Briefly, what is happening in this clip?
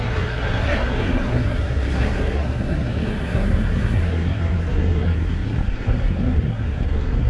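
Road vehicle driving through town traffic: a steady low engine drone with road noise, and a few brief hissy swells along the way.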